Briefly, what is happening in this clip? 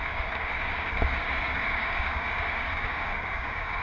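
Steady rush of wind and tyre noise while riding a road bike, picked up by a handlebar-mounted camera, with low rumble and a few short bumps from the road surface.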